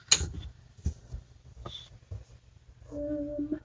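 Wooden stitching stand being turned and adjusted: one sharp click shortly after the start, then a few faint ticks and knocks. Near the end, a short steady hum of under a second.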